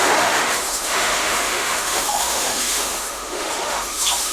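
Handheld shower head running, its spray hitting a large sheet of watercolour paper and the shower floor as the whole sheet is soaked: a steady rushing hiss.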